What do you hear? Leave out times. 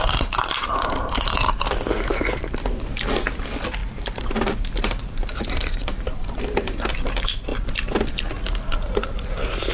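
Close-miked chewing and biting of spiced crayfish: many sharp cracks and crunches as claw and shell are bitten and chewed, with wet mouth sounds in between.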